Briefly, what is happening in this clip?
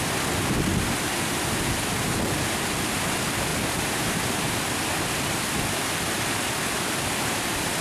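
Water pouring over a low weir and churning into white foam, a steady rushing hiss that does not let up.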